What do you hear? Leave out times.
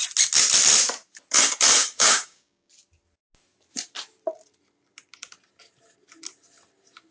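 Hard plastic chainsaw handle parts being fitted and handled: scattered light clicks and rattles.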